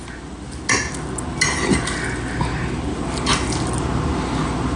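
Fork and knife clicking sharply against a plate twice, about a second in and half a second later, while cutting into a burger, followed by softer cutting and scraping.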